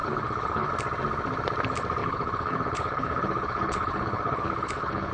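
The small engine of an outrigger fishing boat running steadily under way, with a faint sharp tick about once a second.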